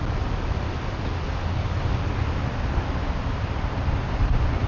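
Wind buffeting the microphone outdoors: a steady rushing hiss over an uneven low rumble, with a couple of stronger low gusts near the end.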